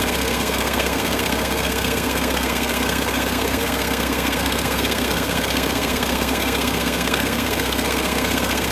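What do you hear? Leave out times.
A 2019 Paccar MX-13 inline-six diesel engine idling steadily, running bare on an engine stand out of the truck.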